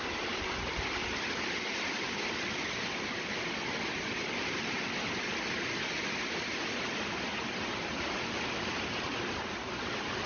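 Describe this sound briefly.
Heavy tropical downpour in a windstorm: rain pouring down in a dense, steady hiss.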